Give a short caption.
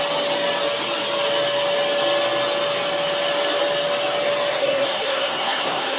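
Buildskill BPS1100 650 W HVLP paint sprayer's turbine blower running steadily with a whine while spraying paint.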